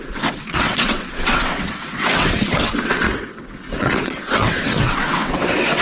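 Slow, irregular footsteps, a step roughly every half second to a second.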